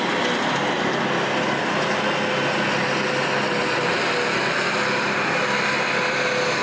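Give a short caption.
Heavy earthmoving machines at work: the twin Detroit Diesel 4-71 two-stroke engines of Terex TS-14B scrapers running under load, along with a crawler dozer.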